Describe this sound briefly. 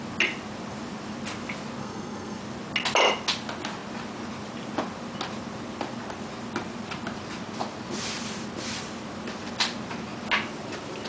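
Wooden rolling pin rolling dough on a countertop, with scattered wooden clicks and knocks as the pin and its handles are set down, lifted and shifted.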